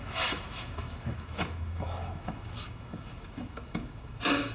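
Scattered light clicks and taps of hand tools against engine parts while a glued-on part is pried at with a screwdriver, with a sharper knock about four seconds in.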